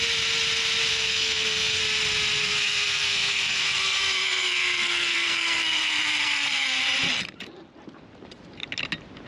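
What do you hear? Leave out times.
Petzl zipline pulley rolling down a long steel cable: a loud whirring whine that rises in pitch as it picks up speed, holds.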